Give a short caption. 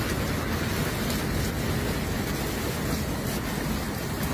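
Hail and rain falling steadily on a garden and paving: a dense, even hiss scattered with many small sharp clicks of hailstones striking.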